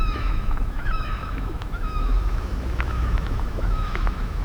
Kanaleneiland, Utrecht, The Netherlands - Hydro & seagull
hydrophones & stereo microphone